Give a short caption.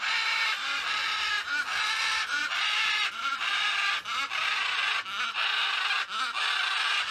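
Blue-headed macaws (Coulon's macaws) calling loudly in a rapid, unbroken run of harsh squawks.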